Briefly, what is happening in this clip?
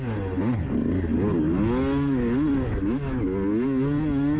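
Honda CR250 two-stroke single-cylinder dirt bike engine being ridden hard, heard on board. The pitch climbs and falls back over and over as the throttle is opened and shut through the gears.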